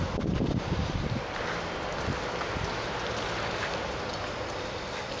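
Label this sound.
ambient noise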